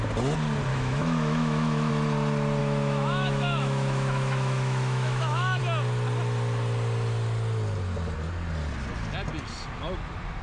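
A car engine revs up briefly near the start, then holds a steady drone that eases slowly lower and drops off about seven and a half seconds in. A voice calls out twice over it.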